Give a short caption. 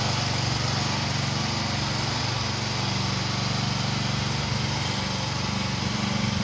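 2023 AGT Industrial H12 mini excavator's small engine running steadily at an even pitch.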